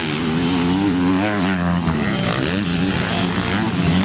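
Motocross dirt bike engines revving, their pitch rising and falling again and again as the throttle opens and closes.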